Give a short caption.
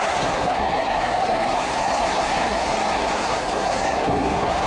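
Automatic double-sided bottle labeling machine and its conveyor running, a steady, even mechanical noise as glass bottles move along the line.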